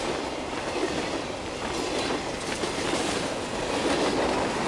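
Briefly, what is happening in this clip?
Freight cars of a mixed train (autoracks, tank cars) rolling past close by at speed. A steady rolling rattle, with the wheels clicking over the rail joints again and again.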